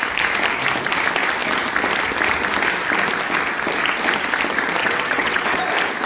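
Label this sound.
applause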